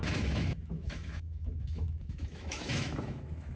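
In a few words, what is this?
loading ramp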